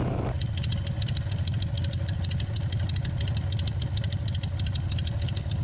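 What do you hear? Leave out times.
Harley-Davidson Shovelhead V-twin motorcycle engine under way, heard from the rider's seat, pulling up through the gears with repeated rising runs of engine pitch.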